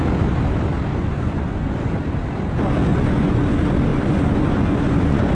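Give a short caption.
Matchstick-splint factory machinery running: loud, steady machine noise with a low hum in parts, its character changing abruptly several times.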